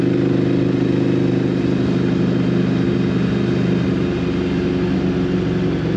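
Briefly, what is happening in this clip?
Motorcycle engine running hard at a steady, high pitch. Its note dips briefly and climbs back a few times as the rider eases off and gets back on the throttle.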